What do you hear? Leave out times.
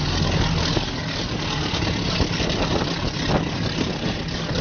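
Cinzano speedboat's engine idling steadily.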